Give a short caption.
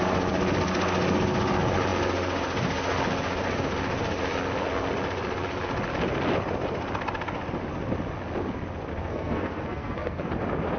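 Helicopter flying with a rooftop HVAC unit slung on a long line.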